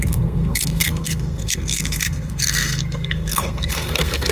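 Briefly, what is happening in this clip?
A child chewing a crunchy snack close to the microphone: irregular crisp crunches, over a steady low hum.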